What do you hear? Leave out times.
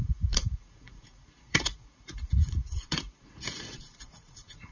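Glossy baseball trading cards handled by hand: several sharp snaps and flicks as cards are slid off a stack and tossed onto a pile, with a couple of dull bumps and a brief rustle.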